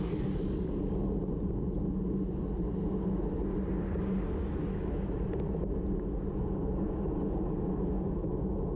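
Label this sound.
wind noise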